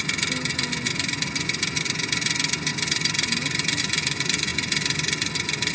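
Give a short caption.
Steel guy cables of an antenna mast vibrating and humming.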